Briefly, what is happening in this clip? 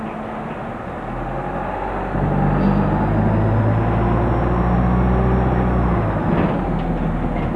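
Dennis Dart SLF bus's diesel engine heard from inside the passenger saloon while the bus is moving.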